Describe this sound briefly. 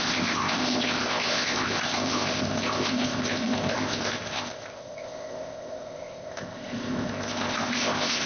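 Kuppet twin-tub portable washing machine's wash tub agitating towels in soapy water: churning, sloshing water over a steady motor hum.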